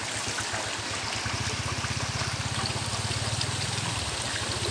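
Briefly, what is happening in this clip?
Water trickling and running in a fish pond.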